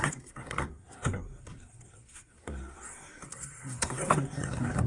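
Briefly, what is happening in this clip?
Tape being peeled off a painted canvas in short noisy pulls, with scrapes and light knocks from handling the canvas.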